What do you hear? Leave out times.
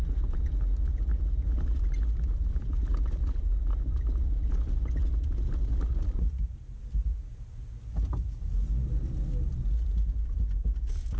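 Jeep Wrangler driving along a dirt forest road.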